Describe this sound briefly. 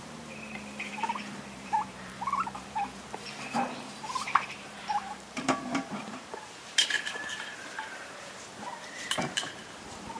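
Glass jars and metal twist-off lids clinking and clicking as the lids are set on jars packed in an aluminium pot.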